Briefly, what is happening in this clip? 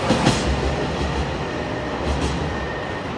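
JR Hokkaido 733-3000 series electric train pulling away from a station, its Mitsubishi IGBT VVVF inverter whining in several tones that climb in pitch as it accelerates.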